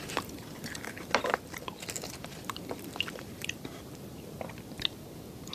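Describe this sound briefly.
Close-up eating sounds: chewing milk-soaked chocolate cookie sticks, with many small wet mouth clicks and crunches.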